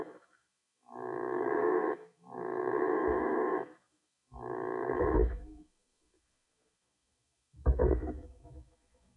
Utena, Lithuania, underwater creature
some underwater creature recorded with hydrophone
10 August 2013